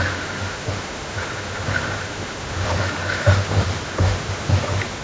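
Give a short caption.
Kayak being paddled on calm sea: paddle strokes and light splashes of water.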